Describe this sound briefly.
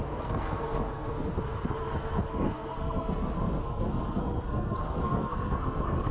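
Riding an electric bike: the hub motor whines steadily, its pitch drifting up and down with speed, over a heavy rumble of wind on the microphone and tyre noise.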